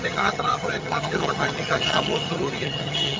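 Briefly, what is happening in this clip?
Street hubbub of people talking, with vehicle horns honking.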